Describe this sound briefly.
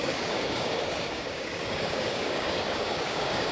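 Sea waves breaking and washing over a flat rock shelf.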